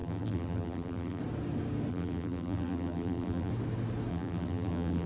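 Steady low machine hum with several steady tones in it, unchanging throughout.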